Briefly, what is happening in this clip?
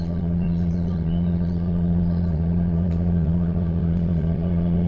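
A boat's engine running with a steady hum, growing louder as the vessel comes closer.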